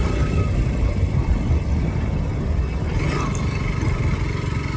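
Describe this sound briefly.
Motorcycle riding along a road, recorded from a helmet-mounted camera. Heavy, fluctuating wind rumble on the microphone all but buries the engine.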